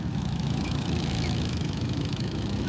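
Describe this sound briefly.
Small go-kart engines running as karts lap a corner of the track.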